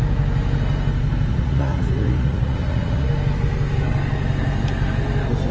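A V8 car engine idling at a standstill, heard from inside the cabin as a steady low rumble.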